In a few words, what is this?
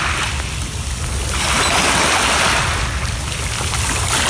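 waves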